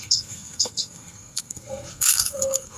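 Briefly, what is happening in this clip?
Crunching and chewing of crispy fried tripe, eaten close to the microphone.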